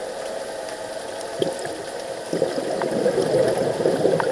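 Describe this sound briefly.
Scuba diver breathing through a regulator underwater: a short hiss on each inhalation.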